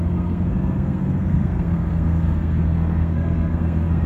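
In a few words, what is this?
car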